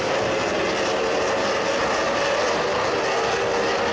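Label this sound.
powerboat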